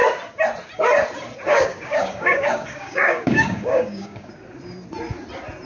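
A dog barking in a run of short barks, about one or two a second, through the first half, then fewer and quieter ones. A single sharp knock comes about three and a half seconds in.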